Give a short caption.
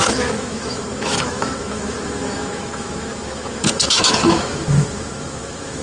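Honeybees buzzing around an open wooden hive while its frames are handled.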